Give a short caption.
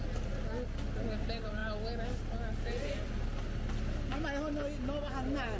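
A garbage truck's engine running steadily close by, with voices talking over it.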